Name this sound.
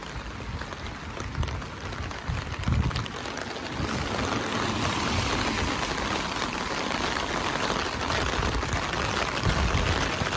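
rain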